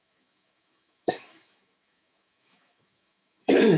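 A man coughs once, abruptly, near the end, after a short, fainter throat sound about a second in.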